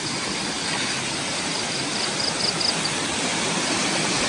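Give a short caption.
Shallow river running over rocks, a steady rushing hiss that grows gradually louder as it is approached.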